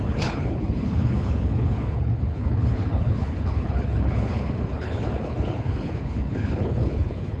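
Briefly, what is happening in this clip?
Loaded freight flatcars rolling past at close range: a steady, loud low rumble of steel wheels on rail, with scattered clicks and knocks as the wheels run over rail joints.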